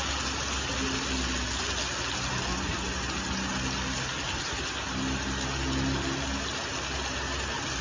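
Heavy rain pouring down on a street, a steady hiss, with cars driving by on the wet road; their low engine hum swells at the start and again about five seconds in.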